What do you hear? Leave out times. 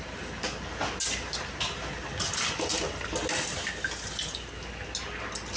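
Water dripping and splashing as handfuls of soaked rice are lifted from a steel bowl of water and dropped into a steel pot of water: a run of short wet splashes and drips.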